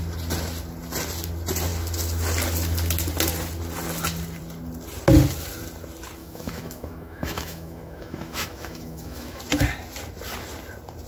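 Footsteps in snow, then a single heavy thud about four and a half seconds in as a cut log is dropped onto a fallen tree trunk, and a lighter knock near the end as the log is shifted into place.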